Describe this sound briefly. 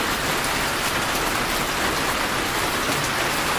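Steady rain striking the car's roof and windshield, heard from inside the cabin, with many small drop ticks over an even hiss.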